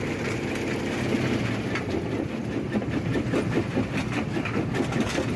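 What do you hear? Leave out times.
Rock crusher running and breaking stone: a steady machine hum under a dense, continuous rattle and crunch of rock.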